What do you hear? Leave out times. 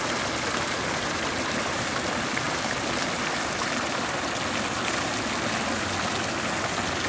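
Water fountain jets spouting and splashing down into the basin in a steady rush.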